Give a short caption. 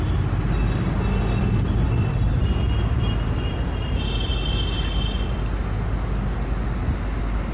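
Passenger train coaches rolling along the track, wheels rumbling and clattering on the rails.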